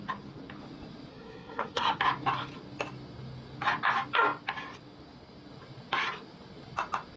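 Kitchen knife and sliced onion on a wooden chopping board: short clusters of knocks and scrapes, the loudest about four seconds in as the onion is swept into a ceramic bowl.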